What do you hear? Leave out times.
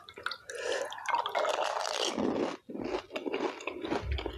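Close-miked chewing of pani puri: scattered crunches and mouth clicks.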